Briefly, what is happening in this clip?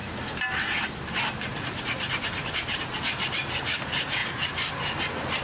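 Metal scraper rasping across a flat-top steel griddle in quick repeated strokes, over a low steady hum.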